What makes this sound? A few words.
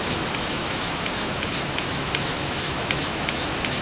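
colored pencil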